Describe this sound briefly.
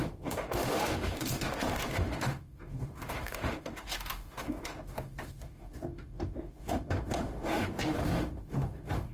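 Irregular clicks, knocks and rustling of hardware being handled inside a desktop PC case as a liquid cooler's fan-mounted radiator is worked into place.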